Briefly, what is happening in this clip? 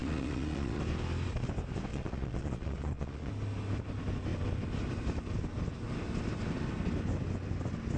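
Onboard sound of a Yamaha motorcycle being ridden: its engine note rises and falls again and again as the rider rolls on and off the throttle, over steady wind noise on the microphone.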